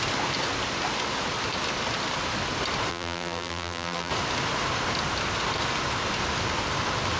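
Steady rain from a thunderstorm, with a few sharp drops ticking close by.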